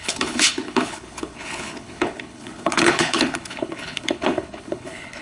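Steel flathead screwdriver clicking and scraping against a metal push nut on a toy tractor's wheel axle as it is pried at, in irregular sharp clinks with the loudest cluster about halfway through.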